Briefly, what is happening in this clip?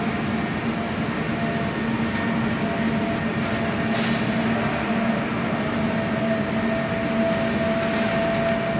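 Steady hum of an idling Finn Power A5-20 CNC turret punch press that is switched on, with a low tone and a fainter higher whine held throughout and no punching strokes. A few faint brief rustles come and go.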